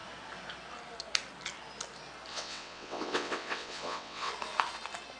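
Close-up mouth noises of eating: irregular wet lip smacks and crunchy clicks of chewing a biscuit, deliberately exaggerated in imitation of mukbang eating sounds. The clicks are sparse at first and come thicker from about halfway.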